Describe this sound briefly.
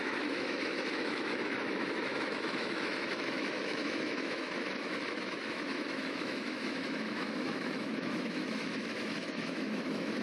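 Zubr-class air-cushion landing hovercraft running close by: its gas turbines and three large ducted propellers make a loud, steady roar, with the hiss of spray blown up by its air cushion, as it comes in over the shallows and up onto the beach.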